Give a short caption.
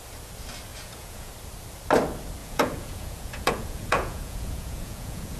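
Sharp metal clicks and taps as the parts of a round through-wall chimney thimble are fitted together by hand: a few light ones.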